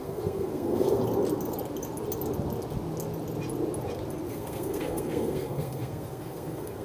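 A small dachshund-type dog making low, continuous vocal sounds while holding a toy in its mouth.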